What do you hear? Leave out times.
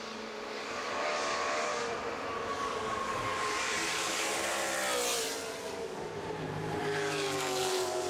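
Several racing cars passing one after another, loud engines revving up and falling back in pitch again and again through gear changes.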